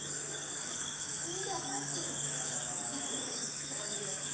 Tropical Bird Sounds 02
Taken during a field trip at the Natural History Museum in Barcelona, Spain (2019). A collection of sounds of different bird species, a few of them already extinct.